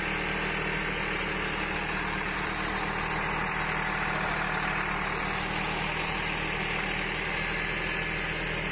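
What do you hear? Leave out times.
Swaraj 960 FE tractor's diesel engine running steadily while driving a Bull backhoe attachment.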